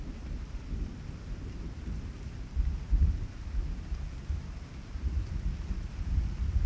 Tangara, Rio Acima, Brazil - Rain and thunder during the night, in Brazil
During a summer night in the countryside of Brazil, in the state of Minas Gerais... somme light rain and big thunders.
Recorded by an ORTF setup Schoeps CCM4x2
On a Sound Devices 633
Recorded on 24th of December of 2018
GPS: -20,11125573432824 / -43,7287439666502
Sound Ref: BR-181224T01
Rio Acima - MG, Brazil, 24 December 2018